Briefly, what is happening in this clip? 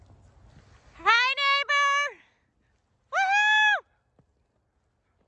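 Voices calling out over a low outdoor rumble. A few short calls come first.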